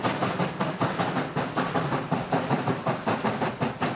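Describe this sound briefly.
Steam locomotive working hard while hauling a passenger train, its exhaust chuffing in a rapid, even beat.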